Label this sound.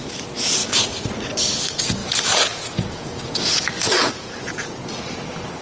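masking tape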